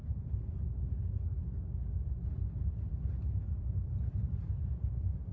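Cummins ISL straight-six diesel engine of a Bustech ADi bus running steadily under way, heard inside the passenger cabin together with road noise.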